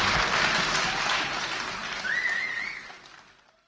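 Audience applause fading out, with a brief wavering whistle from the crowd about two and a half seconds in; the sound is gone by about three and a half seconds.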